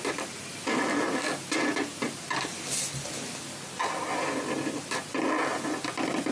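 Felt-tip pen drawing on paper in a series of short scratchy strokes, with a few light taps of the pen among them.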